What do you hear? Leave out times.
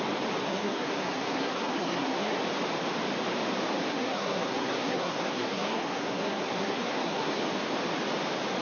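Flooded river rushing and churning in big standing waves of white water: a steady, loud, unbroken rush of water noise.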